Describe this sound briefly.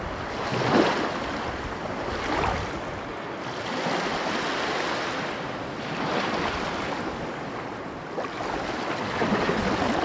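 Ocean surf.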